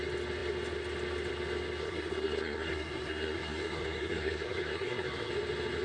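Automatic car wash machinery running steadily, heard from inside the car as water sprays over the windshield: an even hiss of spray over a steady mid-pitched hum.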